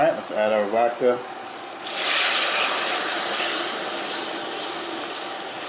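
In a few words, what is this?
sizzling pot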